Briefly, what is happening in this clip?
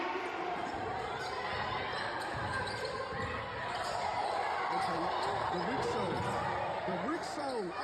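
Basketball game in a gym.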